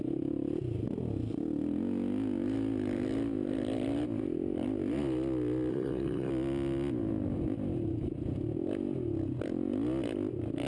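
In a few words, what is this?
ATV engine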